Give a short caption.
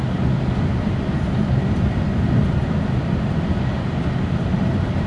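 Steady running noise inside an E6-series Shinkansen car at speed: a low, even rumble and hum of the train rolling along the track.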